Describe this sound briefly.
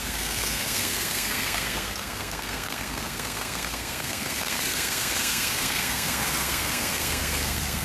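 Rain falling steadily while road traffic passes.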